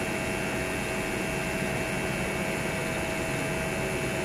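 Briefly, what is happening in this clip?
TIG welding arc on a sanitary pipe flange.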